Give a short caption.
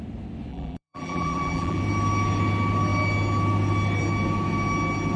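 Heavy vehicle engines in three clips cut together: a steady engine drone.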